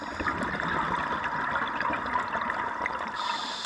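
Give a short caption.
Scuba diver breathing through a regulator underwater.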